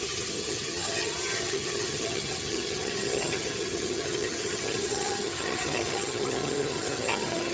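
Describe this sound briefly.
Potato and bottle-gourd pieces frying with a steady sizzle in a metal pot.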